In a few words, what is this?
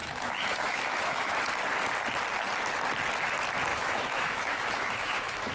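audience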